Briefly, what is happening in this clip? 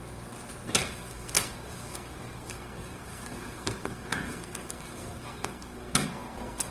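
Disposable gloves being pulled on by hand.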